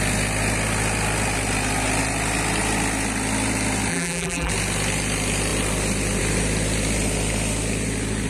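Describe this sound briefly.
A tractor engine running steadily at an even speed, a constant low hum.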